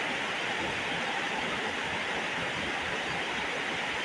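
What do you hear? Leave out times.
Heavy rain pouring onto a flooded yard, a steady hiss of drops striking standing water.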